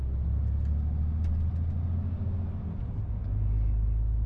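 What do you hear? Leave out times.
MAN TGX truck's diesel engine heard from inside the cab, pulling steadily as the truck accelerates.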